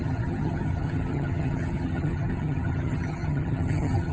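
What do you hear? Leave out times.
Steady low rumble of a car heard from inside the cabin.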